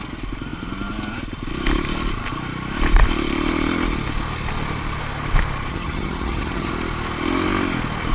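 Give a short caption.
Off-road dirt bike engine, heard from the bike itself, revving up and easing off again and again as it is ridden along a rough trail, with clatter and knocks from the bike over the ground.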